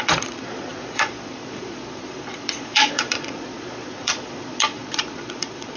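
Handling noise from the Sharps rifle being turned in the hand: irregular sharp clicks and taps of skin and metal on the action and stock, the loudest about half-way through.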